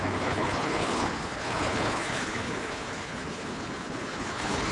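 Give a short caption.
Road traffic going by, several vehicles passing one after another so the sound swells and fades a few times.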